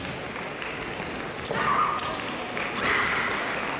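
Kendo fencers shouting kiai twice, a couple of seconds in and again about a second later, among light taps of bamboo shinai and thuds of feet on the wooden floor.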